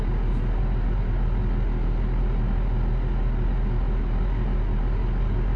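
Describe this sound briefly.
Heavy diesel engine running with a steady drone, the CAT 775F dump truck's engine supplying hoist oil pressure to charge the rear suspension.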